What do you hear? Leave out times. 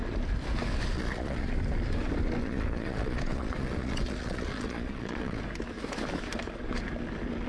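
Mountain bike rolling along a dirt trail: a steady rush of tyre and trail noise, with the bike rattling in frequent small clicks and knocks.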